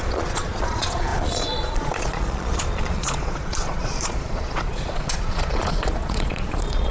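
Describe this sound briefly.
Close-up eating sounds: chewing and lip smacks with many small, sharp clicks as a person eats fried rice and chicken by hand.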